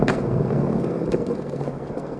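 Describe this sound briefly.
Skateboards rolling over rough concrete, with sharp clacks of boards popping and landing; the sound cuts off abruptly a few times.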